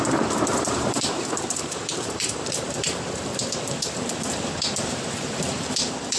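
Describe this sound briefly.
Thunderstorm: rain falling.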